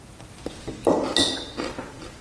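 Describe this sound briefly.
A person biting into and chewing a pickle spear, heard as a series of short sharp bites and chews. A metal fork clinks against the glass pickle jar a couple of times with a brief ring.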